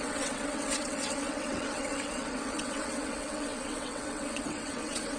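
A colony of wild honeybees, disturbed as its nest is cut open for the comb, buzzing in a steady hum.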